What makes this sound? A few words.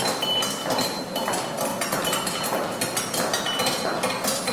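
clinking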